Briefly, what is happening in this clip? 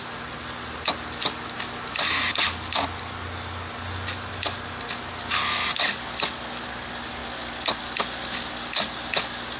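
Irregular sharp clicks from a camera's autofocus lens motor, with a few short whirring stretches, over a steady low hum.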